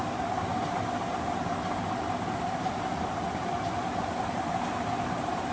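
Steady background hum and hiss with one constant mid-pitched tone, unchanging throughout, like a fan or other machine running.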